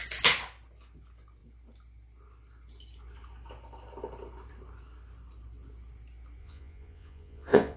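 An aluminium soda can's pull tab cracked open with a short hiss, then soda poured from it into a mug for about a second or two, and near the end the can set down on the table with a single sharp knock.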